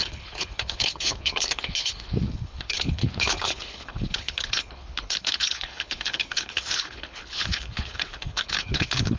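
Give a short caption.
Loose steel sleeper screw and its washer rattling and clinking against a steel rail baseplate as a gloved hand wiggles it in its hole. There are many irregular sharp metallic clicks. The screw is loose in the wooden sleeper, a sign that the fastening no longer holds.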